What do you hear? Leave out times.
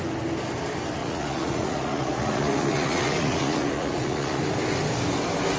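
Several 305 sprint cars' V8 engines running hard at racing speed on a dirt oval, with cars passing close by one after another so the engine pitch rises and falls.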